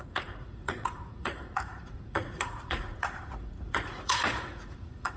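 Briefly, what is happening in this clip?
Table tennis rally.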